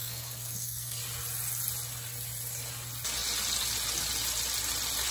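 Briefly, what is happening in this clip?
Beef steak sizzling as it sears in melted butter in a frying pan, a steady frying crackle.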